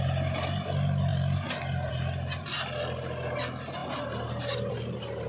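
Escorts Powertrac 434 DS Plus tractor's three-cylinder diesel engine pulling a loaded earth trailer uphill over rough ground: a steady low drone that dips briefly a few times, with short scrapes and knocks over it.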